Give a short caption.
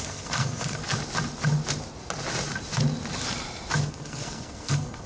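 Dry amaranth seed heads being rubbed and pressed by hand against a wire-mesh screen to thresh out the seed. The dry stalks and leaves rustle and crackle irregularly, with soft thumps as the hands press down.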